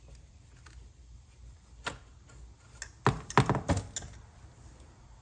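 Plastic clicks and knocks as the handle is pulled off a Ryobi string trimmer's housing: one click about two seconds in, then a quick run of sharper clicks about a second later.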